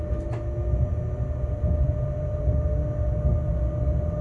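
Locomotive running along the track, heard from inside the cab: a steady low rumble with a steady tone over it and a fainter whine slowly rising in pitch, with a couple of brief clicks about half a second in.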